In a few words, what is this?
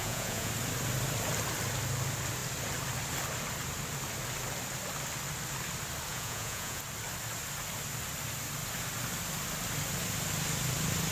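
floodwater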